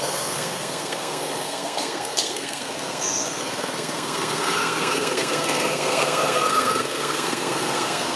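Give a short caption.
Road traffic passing: vehicle engines swelling and fading over a steady outdoor background.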